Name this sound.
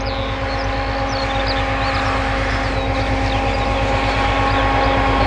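diesel locomotive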